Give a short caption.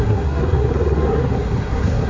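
Subaru Forester SK5's STI sport muffler carrying the uneven, burbling note of its turbocharged flat-four under load. The engine pitch repeatedly climbs and drops back as the car accelerates and slows around a short circuit.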